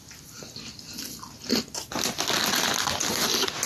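Crunchy puffed corn snack balls being chewed, then a Cheetos Bolitas foil snack bag crinkling as it is picked up and handled close to the microphone. The dense crinkling from about two seconds in is the loudest part.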